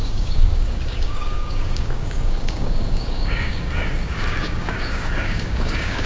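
Outdoor ambience: a steady low rumble with birds calling, short whistles early on and a run of quick chirps from about three and a half seconds in.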